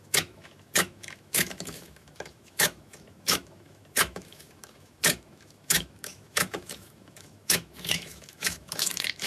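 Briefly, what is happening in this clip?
Hands kneading and pressing slime.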